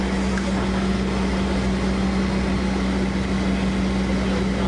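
Excavator engine running steadily while it works a tiltrotator, with a constant low hum and no change in speed.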